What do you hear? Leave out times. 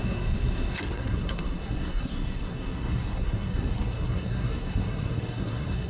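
Steady low wind rumble buffeting the camera microphone.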